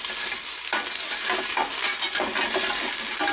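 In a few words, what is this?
tongs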